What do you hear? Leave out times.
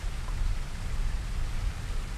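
Steady rushing hiss with uneven low rumbling gusts, typical of wind buffeting an outdoor microphone.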